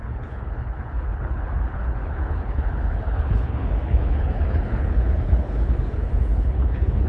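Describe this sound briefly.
Street traffic.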